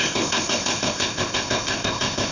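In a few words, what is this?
model steam engine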